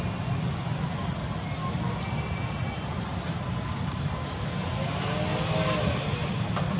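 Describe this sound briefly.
A steady low rumble.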